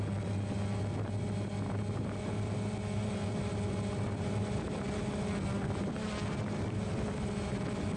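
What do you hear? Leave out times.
Steady whirring hum of a camera drone's propellers.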